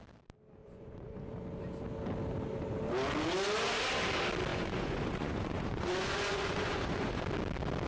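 Ferrari sports car engines running hard in a road tunnel. The sound drops out briefly about half a second in, then builds up again, and the revs climb and fall twice.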